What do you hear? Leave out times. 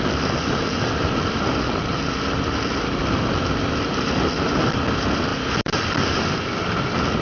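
Dirt bike engine running steadily while riding, heard from a helmet-mounted camera under a dense rushing noise.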